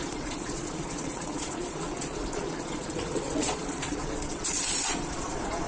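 Curry simmering in a steel kadhai on a gas burner, a steady hiss. A brief run of sharp clicks and clatter comes about four and a half seconds in.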